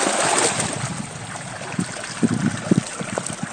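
Milkfish thrashing at the surface of a fishpond: a rush of water noise at first, then a scatter of short splashes as the fish break the water.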